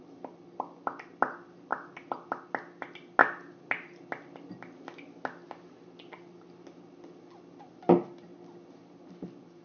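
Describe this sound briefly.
Light, irregular clicks and taps as a plastic doll is dipped and handled in a small glass bowl of water.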